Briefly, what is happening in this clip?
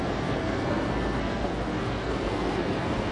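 Steady low hum of a cargo ship's engines and machinery under an even rush of wind and sea.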